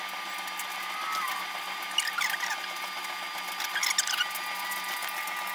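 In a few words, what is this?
knife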